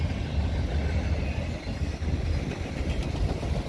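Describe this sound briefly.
Freight cars of a long mixed freight train rolling steadily past, with a continuous rumble and clatter of wheels on rail. Wind is buffeting the microphone.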